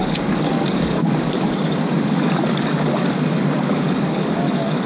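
Small waves lapping and washing against a bass boat's hull, with faint ticks and one sharp tap about a second in.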